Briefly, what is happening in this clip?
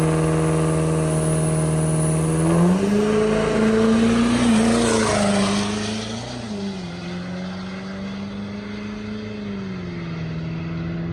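Turbodiesel V8 Duramax pickup on a drag-strip starting line, its engine held at steady revs while a turbo whine climbs in pitch.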